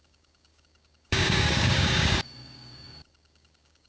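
A sudden burst of loud static hiss over the cockpit headset audio, lasting about a second. It falls to a quieter hiss with a faint high whine for under a second, then cuts off abruptly.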